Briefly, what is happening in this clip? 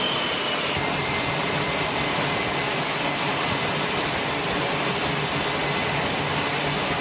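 Military jet engines on an aircraft carrier flight deck running with a steady high whine, which shifts in pitch at each change of shot.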